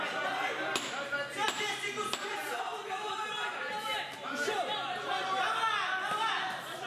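Several voices shouting and talking over one another in a large echoing hall, the calls of spectators and corner people at a boxing bout. A few sharp smacks come through about one, one and a half and two and a half seconds in.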